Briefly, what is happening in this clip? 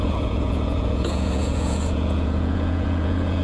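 Triumph 900 GT Pro motorcycle's three-cylinder engine running steadily while riding along a gravel road, heard from on board the bike.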